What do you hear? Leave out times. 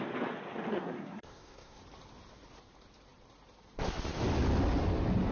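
Thunderstorm.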